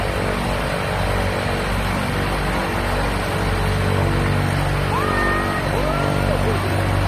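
Twin-engine turboprop jump plane running on the ground with a steady drone. A few short high whistled notes come in over it in the second half.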